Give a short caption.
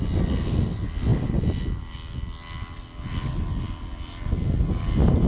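Powered paraglider's engine and propeller droning steadily overhead as a thin, even hum.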